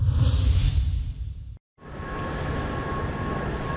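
A news-bulletin transition sound: a deep boom under a swooshing whoosh, lasting under two seconds and cutting off abruptly. After a moment of silence, the steady ambient noise of a large railway station hall follows, with a faint held tone in it.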